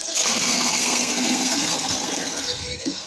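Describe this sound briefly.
Water splashing and rushing as a small plastic bucket is dipped into a full plastic water storage tank and scooped out.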